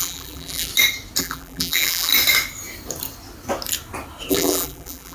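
Metal spoon clinking and scraping against a ceramic plate as soup is scooped up: a series of sharp separate clinks, busiest about one and a half seconds in.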